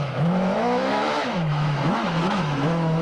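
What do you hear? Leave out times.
Rally cars driven flat out one after another, engines revving high and dropping sharply through gear changes.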